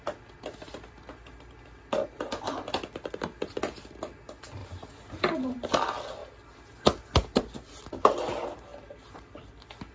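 Small balls bouncing and clattering on a hard wooden floor, in quick runs of sharp ticks, with scattered thuds of footsteps and one heavy low thud about six and a half seconds in.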